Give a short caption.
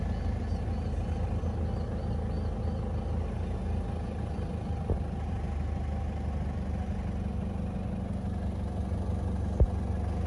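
A motor idling with a steady, unchanging hum.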